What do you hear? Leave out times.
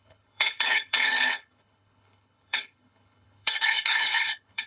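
A metal spoon scraping and clinking against a metal wok while ghee is put into the heating pan: a few short strokes.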